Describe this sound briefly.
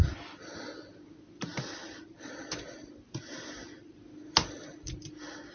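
Scattered clicks and taps on a laptop's keys and trackpad, with a faint steady hum underneath.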